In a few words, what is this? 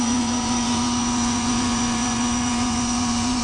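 blender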